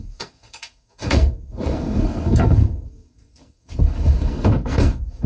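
Wooden couch frame being pulled out into a bed: a few light clicks, then two bouts of wood knocking and scraping as the frame slides, each starting with hard knocks.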